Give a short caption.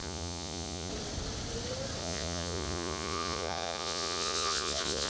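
Electric RC catamaran's brushless motor (Rocket 2948, 3450kv) whining faintly out on the water.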